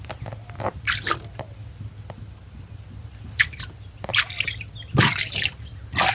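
Scattered short splashes and drips of water in a plastic kiddie pool, a dozen or so irregular ones, sparse at first and closer together and louder in the second half.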